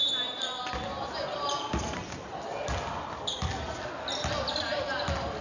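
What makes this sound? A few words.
basketball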